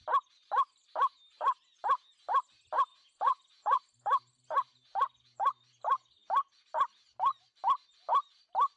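White-breasted waterhen calling: a long, monotonous series of short, loud notes, evenly spaced at a little over two a second.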